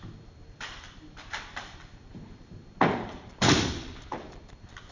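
Drill rifles being spun and caught: a few light clacks of hands catching the rifles, then two loud knocks a little under a second apart near the end as the rifle butts strike the gym floor.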